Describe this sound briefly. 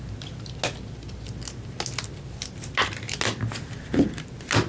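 Chrome trading cards and a foil pack wrapper handled by hand: a handful of short, sharp crinkles and snaps.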